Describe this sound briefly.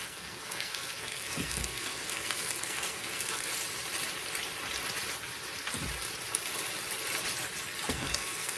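Bamboo shoots and fried fish cake cooking down in a frying pan over high heat, the last of the sauce sizzling and bubbling, getting louder as the liquid boils away toward dryness. A few soft knocks from stirring with chopsticks.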